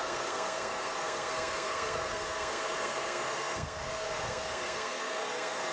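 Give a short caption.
Handheld hair dryer blowing hair dry over a round brush: a steady rush of air with a steady whine, dipping briefly a couple of times.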